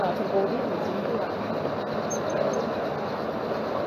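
Steady background noise of a lecture-room recording, an even hiss and rumble at a fairly constant level, with faint voices in it.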